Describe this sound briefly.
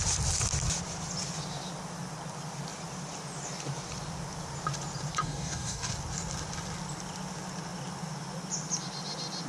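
Outdoor ambience beside a wood campfire: scattered small crackles and clicks over a steady low rumble.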